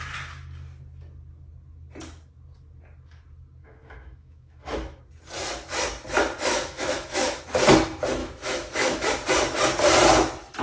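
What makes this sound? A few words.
wood rubbing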